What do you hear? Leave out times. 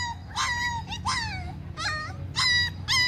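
Young puppies whining and crying.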